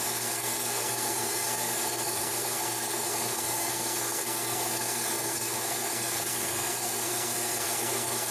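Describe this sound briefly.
CNC lathe spindle running while a carbide tool turns an aluminium bar, a steady whine of several tones over a hiss.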